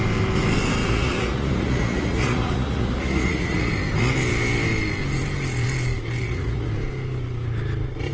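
Small moped engine running while riding, its pitch rising and falling with the throttle.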